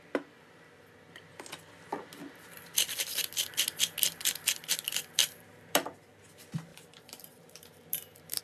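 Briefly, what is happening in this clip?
Ingredients going into a stainless steel bowl of raw chicken pieces.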